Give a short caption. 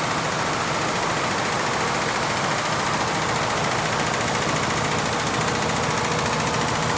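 Lejia multi-head industrial embroidery machine with over a hundred heads running at speed, its needle heads stitching in a rapid, steady mechanical clatter.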